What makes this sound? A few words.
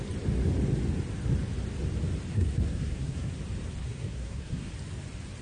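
thunder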